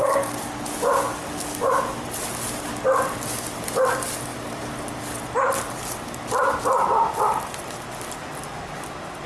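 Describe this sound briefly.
A dog barking repeatedly.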